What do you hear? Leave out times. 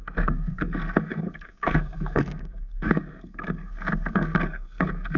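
Water splashing and lapping against a stand-up paddle board, in many quick, irregular splashes.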